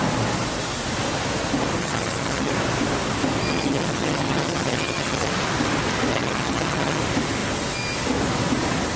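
CNC topsheet cutter standing ready with its equipment running: a loud, even hiss, with a few faint short high beeps now and then.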